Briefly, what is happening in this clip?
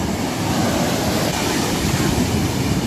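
Shallow sea surf washing up over a sandy beach: a steady rushing of water.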